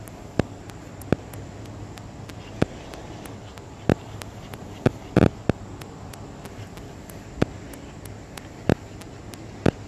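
A small spoon stirring a face-pack paste of powders and milk in a ceramic bowl, clicking against the bowl in sharp, irregular taps about once a second, with a quick cluster of taps about halfway through.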